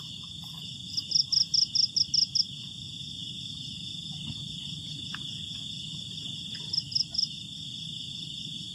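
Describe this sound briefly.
Night insect chorus: a steady high-pitched drone.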